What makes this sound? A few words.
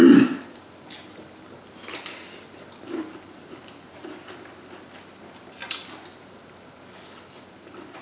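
throat clearing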